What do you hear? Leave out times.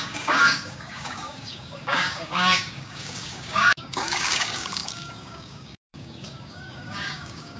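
Farmyard fowl calling.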